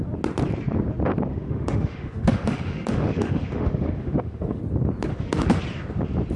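Fireworks display: aerial shells bursting in quick succession. Sharp bangs come about two a second over a constant low rumble of further reports.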